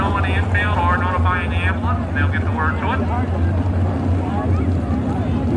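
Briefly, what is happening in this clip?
Modified race cars' engines running steadily as they circle a dirt track, with a voice talking over them that is too unclear to make out.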